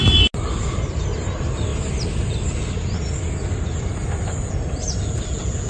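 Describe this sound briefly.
Outdoor ambience: a few short bird chirps now and then over a steady low rumble of background noise.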